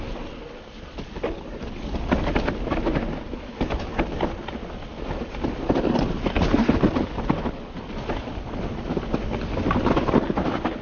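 Mountain bike riding down a rough dirt and rock trail: wind rushing over the camera microphone, with tyres rolling over dirt and stones and the bike knocking and rattling over bumps. The loudness rises and falls with the terrain.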